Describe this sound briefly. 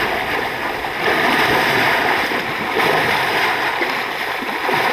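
Water splashing and sloshing as an African elephant wades through shallow river water close by, in irregular surges.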